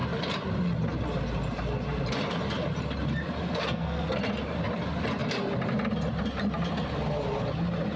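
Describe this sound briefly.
Diesel engines of a Hitachi hydraulic excavator and small dump trucks running steadily while the excavator loads soil, with a few short knocks.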